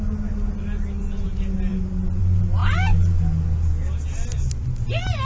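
Low steady rumble of a moving bus heard from inside, with short high wavering vocal cries about two and a half seconds in and again near the end.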